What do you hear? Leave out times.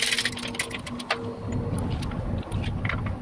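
Small set screws on a transmission-snout repair sleeve being tightened with a hex key: light metal clicks and scraping, with two short bursts of hiss, over a steady low hum.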